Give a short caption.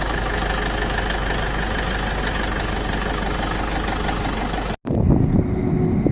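A short falling swoosh.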